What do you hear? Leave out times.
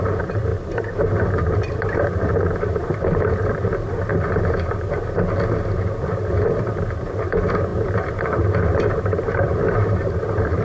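Kuschall K-series manual wheelchair with a FreeWheel front wheel rolling along an asphalt road.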